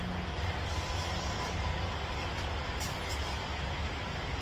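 Semi-truck diesel engine running with a steady low rumble, with a few faint clicks.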